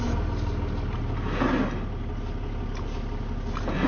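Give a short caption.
Tow truck engine idling steadily.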